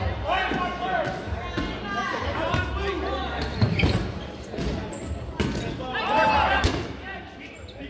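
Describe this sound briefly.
Several players calling and shouting over one another during a dodgeball game in a large hall, with dodgeballs hitting the wooden floor or players in a handful of sharp thuds.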